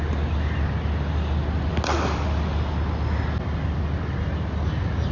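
A single sharp crack of a cricket bat hitting the ball, about one and a half seconds in, over a steady low hum.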